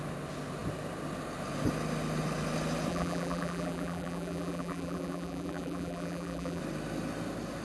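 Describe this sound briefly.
TerraGator 8133 self-propelled slurry injector's diesel engine running steadily as the machine moves across the field.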